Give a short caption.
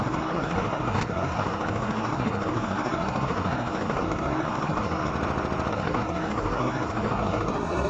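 A boat's engine running steadily and loudly, heard on deck.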